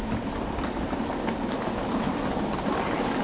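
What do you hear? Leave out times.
Steady rumble and clicking of a 7½-inch gauge ride-on train's cars rolling along the track.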